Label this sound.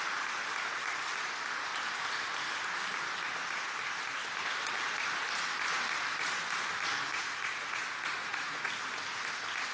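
applause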